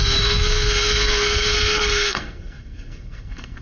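Cordless drill with a 1/16-inch bit running for about three seconds. It spins up at the start, holds a steady whine and cuts off suddenly. It is clearing out a pin hole in a 3D-printed PETG holster part.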